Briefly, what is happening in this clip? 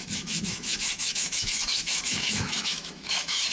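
Sandpaper rubbed rapidly back and forth over the rusty steel flywheel of a Honda XR70 engine to clean off the rust.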